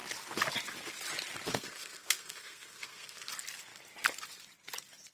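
Dry leaves, twigs and undergrowth rustling and crunching as someone moves through brush on foot, with many small snaps and clicks. A sharper snap comes about three and a half seconds in, and it quietens near the end.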